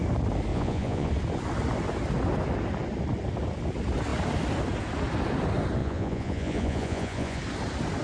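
Waves breaking and washing over a shingle beach, with wind buffeting the microphone in a steady low rumble.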